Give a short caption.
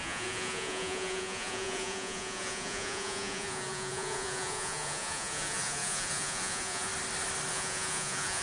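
Barbershop hair vacuum switched on.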